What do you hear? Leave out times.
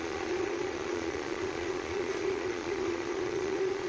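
Hose-fed paint spray gun spraying clear polyurethane varnish: a steady hiss of air and finish over a constant motor hum from the air supply.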